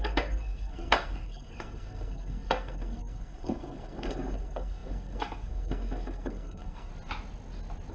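Irregular small clicks and taps, with a brief scrape about halfway through, from a screwdriver working the screws of a scooter's plastic handlebar fairing and the panel being handled.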